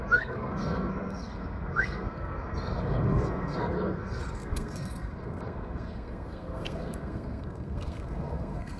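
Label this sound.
dog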